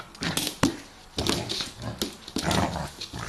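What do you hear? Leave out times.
Springer spaniel puppy playing excitedly right against the phone: a busy, irregular run of short dog noises, mixed with many sharp knocks and the rubbing of fur on the phone as it jumps at it.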